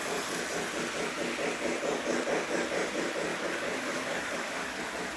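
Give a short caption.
Lionel O-gauge model trains running steadily on the layout track, with motors and wheels making a continuous rumble.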